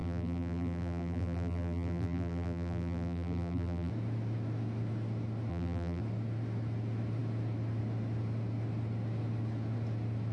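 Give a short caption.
Aircraft engines droning steadily as heard inside the cockpit on a night approach, a strong low hum over a constant rushing noise.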